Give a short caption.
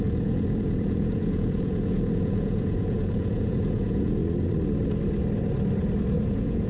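Kawasaki ZX7R's inline-four engine running steadily at low revs.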